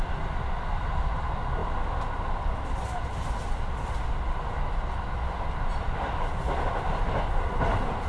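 Cabin sound of a JR West 223-series electric multiple unit running at speed: a steady low rumble of wheels on rail, with faint higher ticks now and then.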